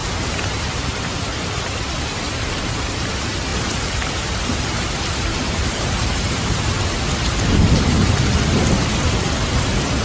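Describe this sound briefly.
Heavy rain falling steadily on open water, a constant hiss.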